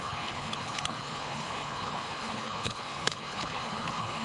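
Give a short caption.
A small motor running with a steady whir and low hum.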